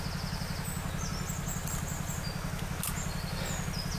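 A small motor running with a steady, evenly pulsing low throb, with birds chirping over it and one sharp click about three seconds in.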